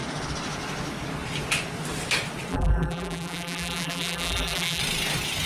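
Jump rope's plastic handles and cord being coiled up by hand, giving two light clicks a little after one and a half seconds in, over a steady background of street noise with a short low thud about two and a half seconds in.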